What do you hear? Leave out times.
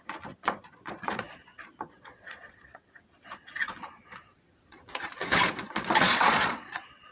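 Hands handling a photocopier's panels and cables: rubbing, scraping and clicking of plastic and metal.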